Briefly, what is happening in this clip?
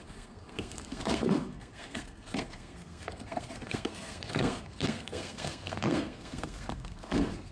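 Cardboard box being opened and unpacked by hand: irregular crinkling and tearing of cardboard and paper.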